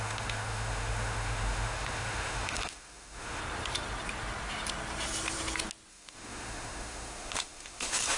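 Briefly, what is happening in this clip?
A small fire of paper and kindling burning in a barrel stove, giving sporadic crackles over a low steady hum.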